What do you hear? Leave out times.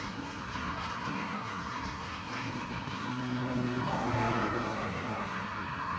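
Steam locomotives Ka 942 and Wab 794 working a train past, heard through a steady rushing noise that rises and falls a little.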